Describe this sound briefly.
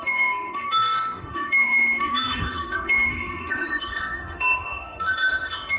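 TKVAZK sympathy wind chime, a set of hollow tubes, ringing irregularly as the striker swings in the wind. Several clear notes overlap and sustain as they fade, over a low rumble.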